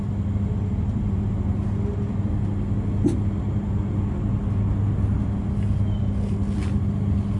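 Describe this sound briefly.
A steady low hum, with a single sharp click late on.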